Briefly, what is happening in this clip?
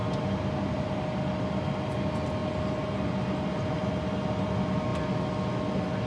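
Airliner cabin noise: the steady rumble and hum of the jet engines heard from inside the cabin.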